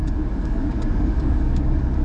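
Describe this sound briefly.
Car driving, heard from inside the cabin: a steady low rumble of engine and tyres on the road.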